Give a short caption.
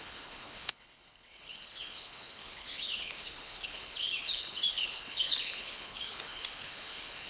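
Wild birds singing, many short high chirps over a steady outdoor background.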